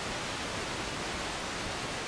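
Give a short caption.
Steady, even hiss with nothing else audible over it.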